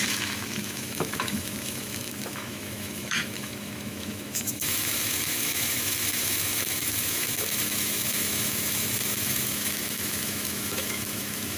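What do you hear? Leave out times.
Beef slices coated in glutinous rice flour and dipped in egg (yukjeon) frying in oil on a hot grill pan. The sizzle comes and goes as pieces are laid in, with a few light taps and clicks.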